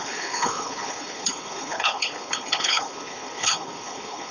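Steel selector shaft being slid by hand into the aluminium case of a Mazda FN4AEL / Ford 4F27E automatic transmission, giving a string of light metallic clicks and taps. There are about seven sharp ticks, bunched between about one and a half and four seconds in.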